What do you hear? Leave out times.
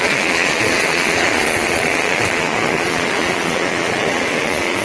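Small rocky mountain stream rushing and splashing over a cascade of stone slabs.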